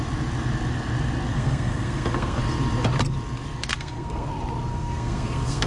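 Payne gas furnace running: a steady low motor hum with a faint steady whine above it, broken by a few sharp clicks around the middle and near the end.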